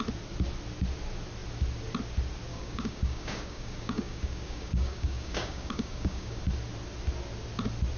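Computer mouse clicking: short sharp clicks, roughly two a second at uneven spacing.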